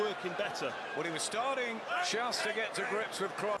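A man's voice commentating on the boxing, quieter than the narration, with a few short sharp knocks mixed in.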